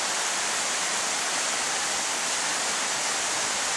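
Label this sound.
river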